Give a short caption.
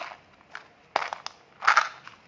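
Small plastic bottles of pressed candy tablets being handled and opened.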